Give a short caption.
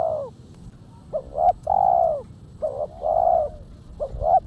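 Spotted dove cooing: a long run of repeated rounded coo notes, strung together in phrases with short pauses between them.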